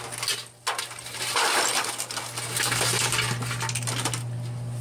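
Boiled clams, crabs, corn and potatoes tipped from an aluminium strainer basket into a foil pan: a loud rush of food and shells about one and a half seconds in, then scattered clinks of clam shells settling for a few seconds.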